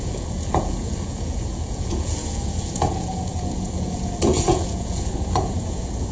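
Sliced onion frying in butter over medium heat in a nonstick pan, a soft steady sizzle, with a plastic spoon stirring and scraping across the pan several times.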